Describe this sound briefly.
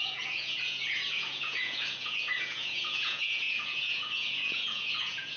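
A flock of desi chicks peeping continuously, many high chirps overlapping, with now and then a louder single cheep.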